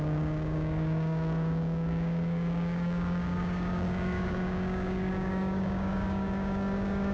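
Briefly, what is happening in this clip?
Touring race car engine heard from inside the cabin, accelerating flat out from a race start.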